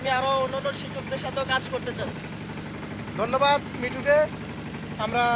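A boat's engine running with a steady low hum beneath people talking.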